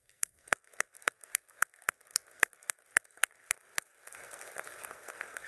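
Applause after a speech: first one person clapping close to the microphone in a steady beat, about four claps a second, then, from about three and a half seconds in, the wider applause of the audience as an even wash of many hands.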